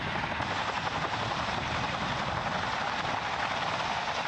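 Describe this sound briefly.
Boeing CH-47 Chinook tandem-rotor helicopter: the rotors thud rhythmically over a steady high turbine whine.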